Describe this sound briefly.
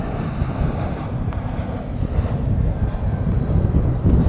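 British Airways Airbus A320-family jet on final approach passing low overhead, its engine noise loud and steady, with a faint high whine slowly falling in pitch.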